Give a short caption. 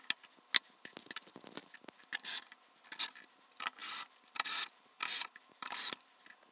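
A cordless drill-driver running in short bursts, driving small screws into a sheet-metal rack enclosure, among sharp clicks and clatter of the metal panels and screws being handled.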